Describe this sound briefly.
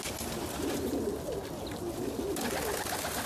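Domestic fancy pigeons cooing continuously, several birds overlapping in low, rolling, warbling calls, with a few short clicks in between.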